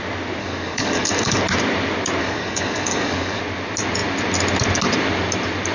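Keys tapped on a computer keyboard while typing a formula. A few keystrokes start about a second in, then a quicker run of keystrokes comes from about four seconds in.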